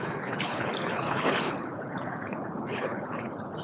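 Steady rush of turbulent river water, with a few faint ticks.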